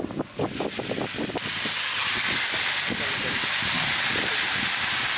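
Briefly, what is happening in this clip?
A metal ladle scrapes and stirs spiced masala in a large iron kadai.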